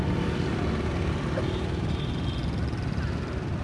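Steady road traffic with a low engine hum.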